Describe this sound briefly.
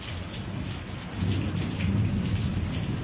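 Airbrush spraying paint: a steady hiss of air and atomised paint, with patches of low rumble at times.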